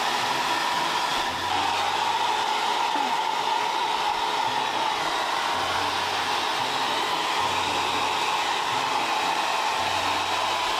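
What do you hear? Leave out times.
Hair dryer running steadily, blowing a Jack Russell terrier's coat dry after its bath.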